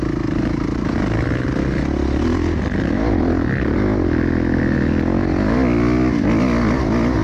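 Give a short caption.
Dirt bike engine running under a changing throttle while being ridden off-road.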